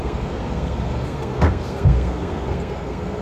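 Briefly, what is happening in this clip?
Steady low rumble of city street traffic.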